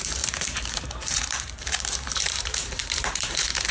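Foil wrapper of a Pokémon Evolutions booster pack crinkling and tearing as it is opened by hand, in a run of irregular crackles.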